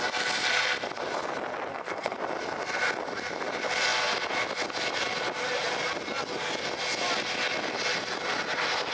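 U.S. Coast Guard MH-65D Dolphin helicopter running on the ground with its rotor turning. Its twin turboshaft engines and ducted fenestron tail rotor give a steady whine.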